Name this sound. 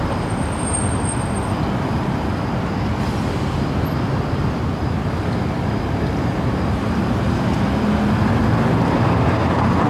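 traffic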